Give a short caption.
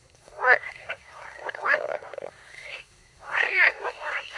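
A chorus of frogs croaking: many short calls overlapping in a dense, irregular stream.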